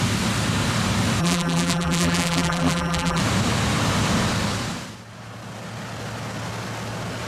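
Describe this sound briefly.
Steady engine and machinery noise of a John Deere combine and tractor harvesting corn.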